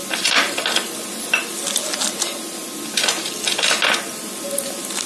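Chopped onion being added to a bowl of boiled chickpeas: a handful of faint, scattered clicks and taps of the onion and serving utensil against the bowl.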